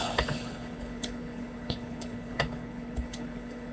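Several faint taps and clicks from a clear acrylic stamp block being pressed onto paper, stamping off some of the ink before stamping the card. The taps are spaced unevenly, under a second apart.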